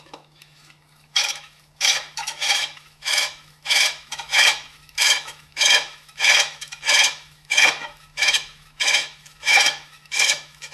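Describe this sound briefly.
Hook tool cutting the inside of a wooden bowl on a foot-powered pole lathe.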